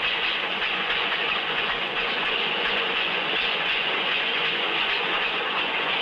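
Steam train running: a steady rushing noise.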